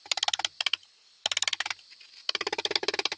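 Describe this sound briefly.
Hand chisel paring wood out of a drilled recess in a spalted maple slab.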